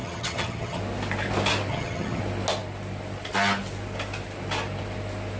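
Scattered light clicks and taps of hands handling test leads and gear on a workbench, irregularly spaced and the loudest about three seconds in, over a steady low hum.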